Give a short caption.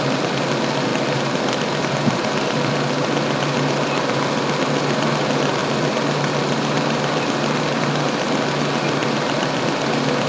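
Steady background hiss with a faint low hum, broken by a few faint knocks.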